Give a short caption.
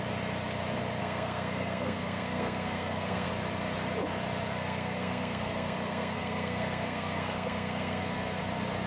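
A motor running at a steady hum.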